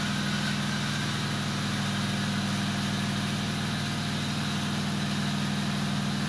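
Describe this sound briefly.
Miele W5873 Edition 111 front-loading washing machine in its final spin, the drum turning at speed with a steady humming drone.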